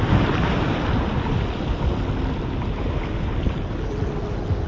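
Sea surf washing and foaming over the jetty's rocks in a steady rush, with wind buffeting the microphone.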